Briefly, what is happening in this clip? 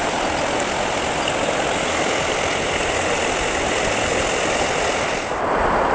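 Steady rushing noise of a flowing river at the water's edge.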